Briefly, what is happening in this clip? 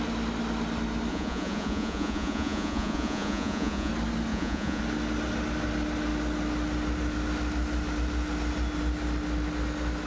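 Caterpillar 320 hydraulic excavator's diesel engine idling steadily.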